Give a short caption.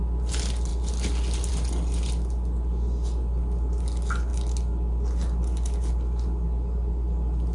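Thin plastic glove crinkling and gloved fingers rustling in potting soil, in several short bouts, over a steady low hum.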